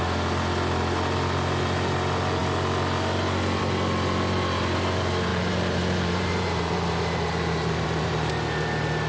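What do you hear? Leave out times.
Yamaha Rhino 450 UTV's single-cylinder four-stroke engine running steadily while driving, heard from inside the open cab with road and wind noise.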